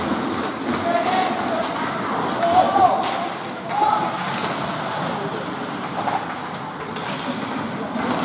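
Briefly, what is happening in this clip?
Ice hockey rink during play: indistinct distant shouting from players and onlookers, mixed with scattered sharp clacks of sticks and puck on the ice and boards.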